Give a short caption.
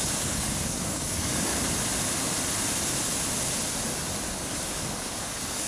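Big ocean waves breaking and surging against the concrete blocks of a harbour breakwater.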